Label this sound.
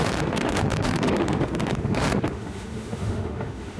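wind noise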